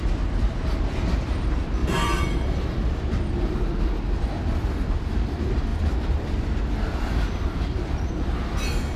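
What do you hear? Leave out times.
Freight cars of a Portland and Western train rolling past close by: a steady heavy rumble of steel wheels on the rails.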